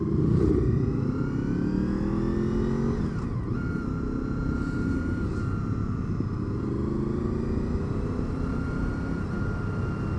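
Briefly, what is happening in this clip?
Honda VFR800 V4 engine running under way, its revs rising in repeated sweeps and dropping back at each gear change.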